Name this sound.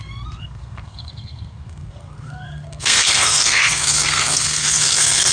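garden hose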